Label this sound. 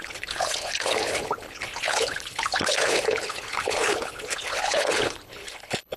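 water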